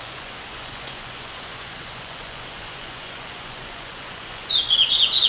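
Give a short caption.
Blue-and-white flycatcher singing: two phrases of clear whistled notes.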